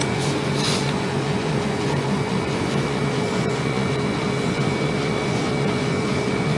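Steady machine-like room hum with a few held tones. Faint squeaks of a dry-erase marker drawing on a whiteboard come about half a second in.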